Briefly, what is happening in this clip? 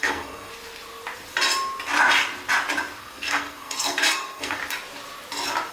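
A perforated metal spatula stirs and scrapes around a black iron kadai in about ten irregular strokes, while crushed ginger, garlic, green chillies and curry leaves sizzle in hot coconut oil. Some strokes leave a brief ringing tone from the pan. The aromatics are being sautéed until their raw smell is gone.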